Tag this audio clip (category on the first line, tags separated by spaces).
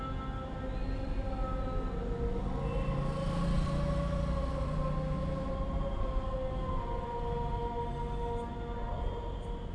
Soundscapes > Urban
Auto singer